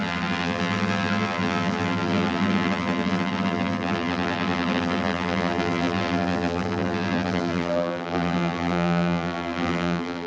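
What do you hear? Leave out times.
Four-wheel-drive vehicle's engine revving up and down several times.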